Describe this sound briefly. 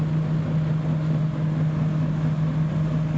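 Tractor towing a Dronningborg trailed combine harvester while it threshes: engines and threshing machinery running steadily with a constant droning hum.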